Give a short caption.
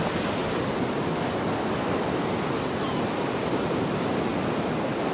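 Ocean surf breaking and washing up a sandy beach.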